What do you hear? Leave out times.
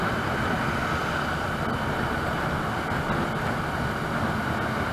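Steady riding noise of a motorized two-wheeler on the move: its engine running and air rushing past, with a faint steady whine over it.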